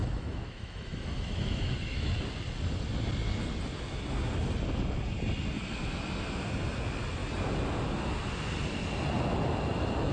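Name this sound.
zip line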